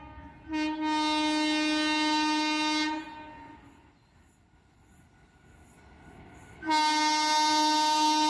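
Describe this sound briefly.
Twin Indian Railways WAG-5 electric freight locomotives sounding their air horns.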